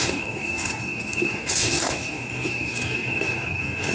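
Footsteps and a few light knocks and scuffs from a camera being carried over ground at night, the sharpest about two seconds in. Under them runs a steady high-pitched insect trill.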